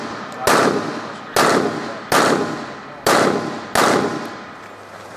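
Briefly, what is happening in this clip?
Pistol shots.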